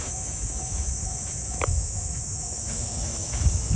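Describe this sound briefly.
Large bees buzzing in flight among the flowers, their wavering buzz rising and fading several times as they come near the microphone. Underneath runs a steady high-pitched insect chorus.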